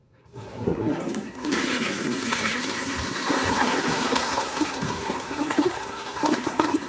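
Eljer Titan toilet flushing: about half a second in, water suddenly rushes into the bowl and swirls down the drain, a dense rush that eases off near the end.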